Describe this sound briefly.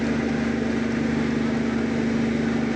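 Fishing boat's engine running steadily at a constant speed, a loud, unbroken hum.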